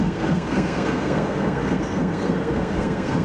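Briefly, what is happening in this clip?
ČKD Tatra KT8D5R.N2 articulated tram running along the track, heard from inside the passenger cabin: a steady rumble of wheels on rails and running gear.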